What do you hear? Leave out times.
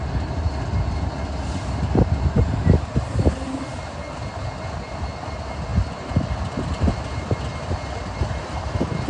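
Diesel freight locomotives running as the train passes close by, a low rumble that grows steadily louder as the units draw near.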